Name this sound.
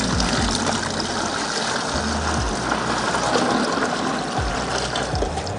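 water pouring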